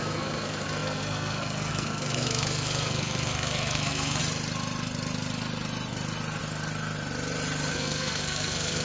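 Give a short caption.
Small Honda petrol engine on a single-wheel power weeder running steadily while its tines churn through soil, easing slightly in loudness a couple of times.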